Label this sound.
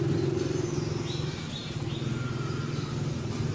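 vehicle engine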